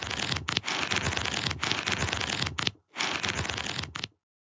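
Paper pages flipping rapidly, a dry papery rustle in two runs with a short break about three seconds in.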